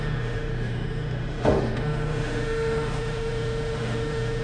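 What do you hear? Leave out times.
Cordless electric hair clippers running with a steady buzz as they clean up a line in the side hair.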